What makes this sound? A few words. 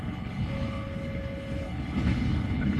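train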